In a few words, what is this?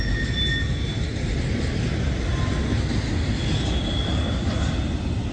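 freight train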